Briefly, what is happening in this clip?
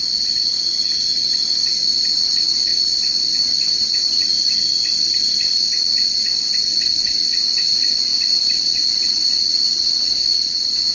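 Chorus of night-time rainforest insects: steady high-pitched trilling.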